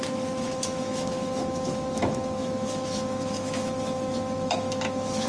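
Steady mechanical hum with a few even tones in it, and a few light, separate metallic clicks of a wrench being fitted onto a nut welded to a broken exhaust-manifold bolt.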